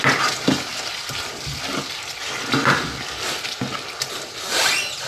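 A spatula stirs thick, simmering tomato masala in a nonstick pan, scraping through the sauce over a low sizzle, with two sharp knocks against the pan, one at the very start and one about three seconds in.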